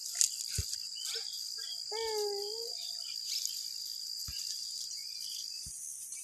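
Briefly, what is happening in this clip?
Outdoor field ambience: insects chirring steadily at a high pitch, with scattered short bird chirps. A few bursts of low rustling come about a quarter and half way through.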